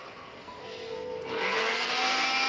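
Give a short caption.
Bosch 620-watt electric air blower running flat out, a steady high motor whine over a rush of air.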